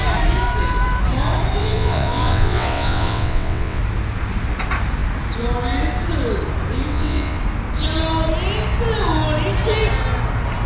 Walking on the road, Traffic Noise, Jogging game, Binaural recordings, ( Keep the volume slightly larger opening )Zoom H4n+ Soundman OKM II
Taipei City, Taiwan, 15 February